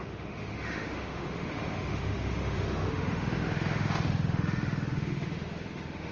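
A motor vehicle passing along the road: its engine grows louder, is loudest about four seconds in, then fades away.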